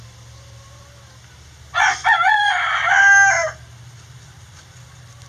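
Lavender (self blue) Old English Game bantam rooster crowing once at close range, about two seconds in, the crow lasting under two seconds with a short break near its start.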